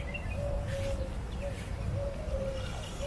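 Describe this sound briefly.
Doves cooing in a steady repeated pattern over a low rumble of wind on the microphone.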